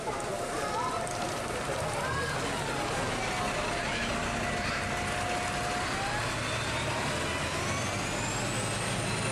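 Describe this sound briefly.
Karosa B961 articulated city bus's diesel engine running as the bus pulls away and drives off, its low engine note strongest mid-way.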